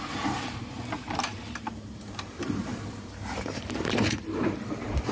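Light clicks and rattles of crocodile clips and a test lead being unclipped and handled, with a louder clack about four seconds in.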